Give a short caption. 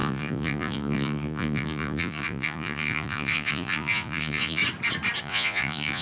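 Great egret chicks begging at the nest.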